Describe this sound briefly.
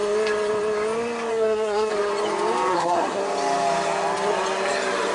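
An engine running steadily.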